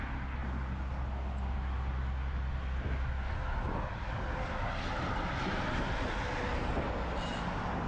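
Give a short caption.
Steady roar of road traffic and wind.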